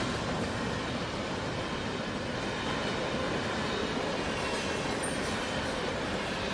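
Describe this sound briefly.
CSX manifest freight train passing a grade crossing: a steady rumble of covered hopper cars rolling by.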